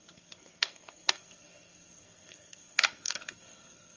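A small ratcheting wrench clicking against metal as the oil-pump cover plate screws on an engine's crankcase cover are snugged down. Two single sharp clicks come about a second in, then a quick cluster of several clicks about three seconds in.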